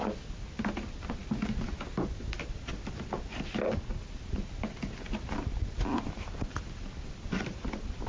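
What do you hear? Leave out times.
A sealed cardboard box being turned over and handled: scattered light taps, scrapes and rustles of fingers on cardboard.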